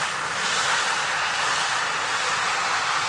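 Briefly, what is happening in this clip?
Boeing 737-800's CFM56 jet engines roaring as the airliner rolls out after landing.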